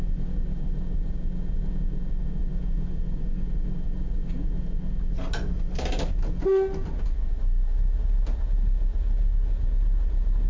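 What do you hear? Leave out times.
Diesel train engine heard from the driver's cab, running with a steady low drone while the train moves slowly.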